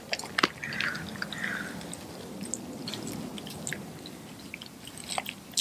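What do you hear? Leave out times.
A Doberman chewing and biting into a whole raw chicken with its feathers on, with wet chewing and irregular sharp crunches of bone.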